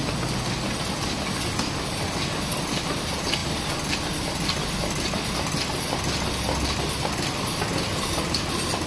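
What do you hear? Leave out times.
Box folding machine running.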